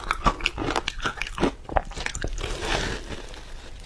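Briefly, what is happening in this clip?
Close-miked biting and chewing of a block of frozen shaved ice layered with matcha and milk powder, a dense run of sharp, icy crunches with a few short pauses.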